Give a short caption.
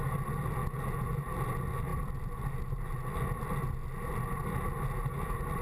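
Steady rushing wind and road noise of a bicycle riding on asphalt, picked up by a handlebar-mounted GoPro, with a constant low drone from vibration through the mount.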